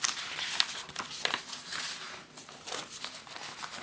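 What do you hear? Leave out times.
Paper rustling and crinkling as the pages of a spiral-bound notebook are turned and folded back, in two long stretches of handling.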